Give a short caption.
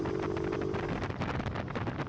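Motorcycle engine running while riding, with heavy wind buffeting on the microphone.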